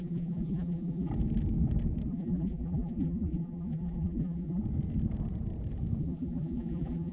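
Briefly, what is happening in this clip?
Steady riding noise from a bicycle on the road: wind and tyre rumble with small rattles.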